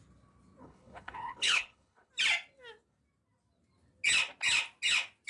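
Alexandrine parakeets squawking in short, loud calls: a few scattered ones, then four in quick succession about four seconds in.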